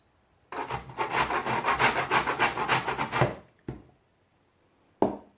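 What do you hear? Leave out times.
Candle wax being grated on a metal box grater.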